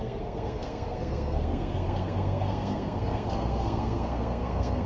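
Street traffic: cars driving through an intersection, a steady low engine and road rumble that swells a little as a car passes close by.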